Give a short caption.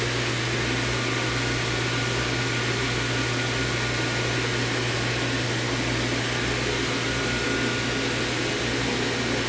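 Steady whir of cooling fans and air handling in an FM broadcast transmitter room, over a strong low hum, with a faint thin whine higher up.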